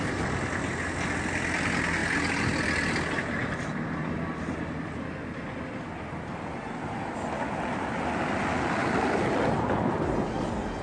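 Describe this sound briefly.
City street traffic going by, with no engine close by.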